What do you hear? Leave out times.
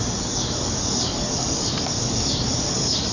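Crickets chirping in a steady, high-pitched pulsing chorus.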